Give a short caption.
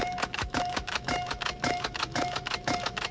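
Pre-charged pneumatic repeating air rifle fired as fast as its sliding-forend action allows.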